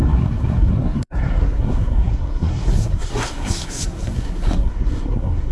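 Strong wind buffeting the microphone: a steady low rumble that drops out for an instant about a second in.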